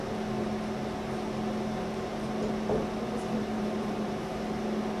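Steady machine hum of room tone, with a few low tones held throughout.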